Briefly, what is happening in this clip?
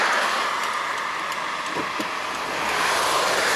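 Road noise of a moving car heard from inside.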